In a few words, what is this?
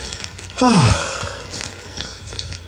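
sigh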